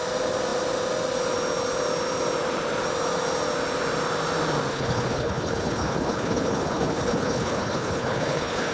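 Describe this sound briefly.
Hexacopter in flight: six Multistar Elite 2204 2300KV brushless motors spinning Gemfan three-blade 5-inch props, a steady loud whine over rushing air.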